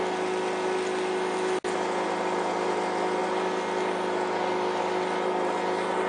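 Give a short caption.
John Deere 100-series riding lawn mower engine running steadily while the mower is driven, now staying running properly after its fuel and tank vent hoses were blown clear.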